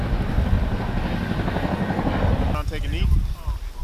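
Loud low rumbling noise with a fine rapid pulse that stops abruptly about three quarters of the way through, followed briefly by voices.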